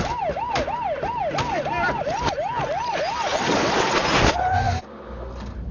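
A siren yelping, its pitch swinging up and down about four times a second, over a dense wash of noise and sharp hits; it cuts off suddenly near the end.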